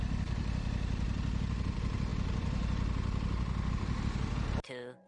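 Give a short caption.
Motorcycle engine running steadily while riding, under a constant rush of noise.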